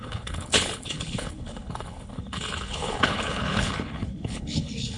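Metal dog chain clinking and rattling as it is handled and fastened, in irregular clinks, the loudest just under a second in.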